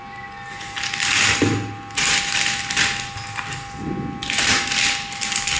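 Clear plastic zip bag crinkling and rustling as it is handled, in several irregular bursts.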